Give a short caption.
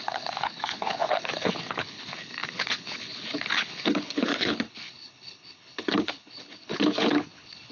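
Clicks and knocks of a plastic food container being handled and closed.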